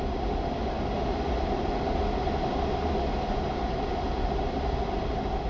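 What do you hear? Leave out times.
Steady rushing airflow noise inside the cockpit of a Grob 103 glider in free flight, with no engine running; an even, unchanging rush with a low rumble beneath it.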